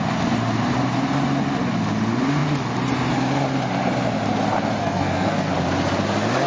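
Jeep Wrangler's engine working under load as it climbs over rocks, its note rising and falling with the throttle.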